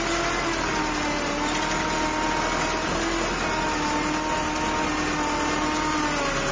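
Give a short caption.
Fiat 640 tractor's four-cylinder diesel engine running steadily under load while pulling a mounted plough.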